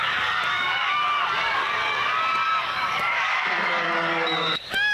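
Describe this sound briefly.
Many high-pitched women's voices shouting and calling over one another on a lacrosse field, mixed with crowd noise.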